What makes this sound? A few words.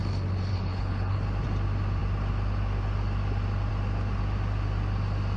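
vehicle engine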